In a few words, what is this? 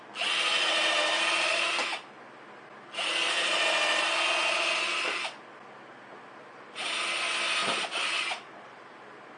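drill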